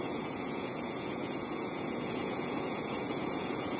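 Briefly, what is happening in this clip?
A 1949 Spit-Fire A-100 alcohol blowtorch burning with a steady hiss of its pressurised flame jet, slowly growing a little louder.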